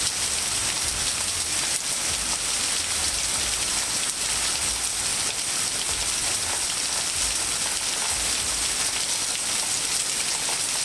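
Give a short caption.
Steady rain from a summer rainstorm falling on leaves, grass and pavement, an even hiss.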